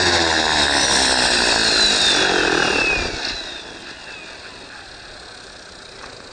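Align T-Rex 450 Pro electric RC helicopter's brushless motor and rotor head winding down, heard from a camera mounted on the helicopter: the whine and rotor hum fall steadily in pitch and die away about three and a half seconds in, leaving only faint hiss.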